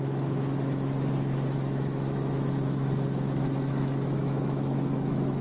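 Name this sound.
helicopter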